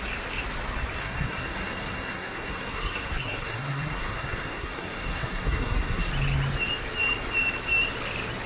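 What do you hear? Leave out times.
Forest wildlife ambience: a steady outdoor noise bed with high chirping calls.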